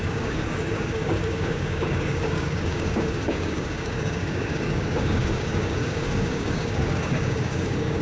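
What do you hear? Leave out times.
Moving passenger train, heard from its open window: a steady rumble of wheels on rail with occasional clicks at the rail joints.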